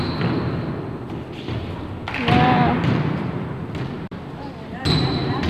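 Basketball bouncing on a hardwood gym floor as players dribble in a pickup game, with players' voices in the hall.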